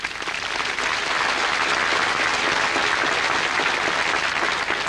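Large crowd applauding, swelling over the first second and then holding steady.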